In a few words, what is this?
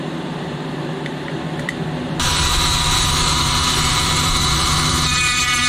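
rotary tool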